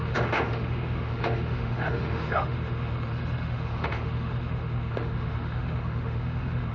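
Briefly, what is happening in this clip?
A Land Rover Discovery 4x4's engine runs steadily at low revs as the vehicle crawls slowly over rough ground. A few sharp knocks come through at intervals.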